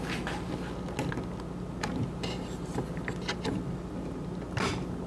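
Scattered light clicks and taps, with one sharper knock about four and a half seconds in, over a faint steady low hum.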